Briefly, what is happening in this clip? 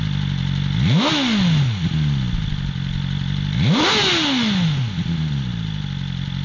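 2020 BMW S1000RR's inline-four engine, warm, on its stock exhaust.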